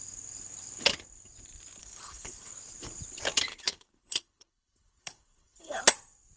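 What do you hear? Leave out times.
Irregular sharp knocks and taps of metal parts being handled and worked on a bicycle frame.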